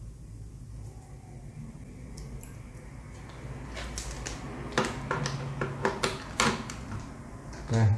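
Handling noise from a power cable and its plastic plug: faint rustling, then a cluster of sharp clicks and knocks between about four and seven seconds in, over a faint low hum.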